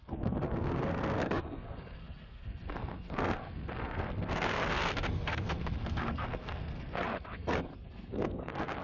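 Mountain bike descending a rough dirt trail at speed: a loud, continuous clatter of knocks and rattles as the wheels run over rocks and roots, mixed with wind buffeting the camera's microphone.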